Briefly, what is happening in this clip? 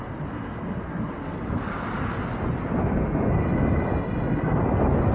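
Strong wind buffeting the microphone of a camera on a moving bicycle: a noisy low rumble that grows gradually louder.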